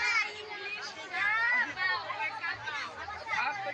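Children's voices, high-pitched shouts and calls in play, one after another.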